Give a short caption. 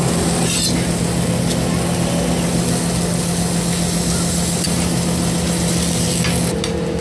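Bacon-wrapped burger patty frying on a steel flat-top griddle.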